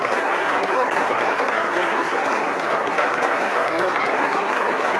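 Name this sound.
applause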